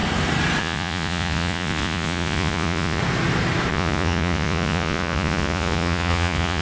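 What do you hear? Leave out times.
Boeing 737 jet engines at takeoff thrust: a loud, steady roar as the airliner rolls down the runway and climbs away.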